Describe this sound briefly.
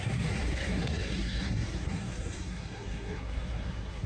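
Wind buffeting the microphone of a phone tied to a moving bicycle.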